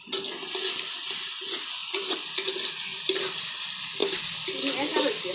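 Chopped vegetables and cashews sizzling in hot oil in a metal karahi while a metal spatula stirs and scrapes them around the pan, with a few sharp clinks of the spatula on the metal.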